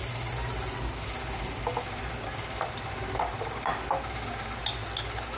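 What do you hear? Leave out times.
A metal spoon clinks against the batter bowl and cup as pancake batter is stirred and scooped.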